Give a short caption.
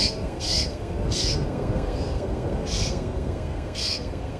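Oxpeckers calling: a quick run of short, harsh high calls.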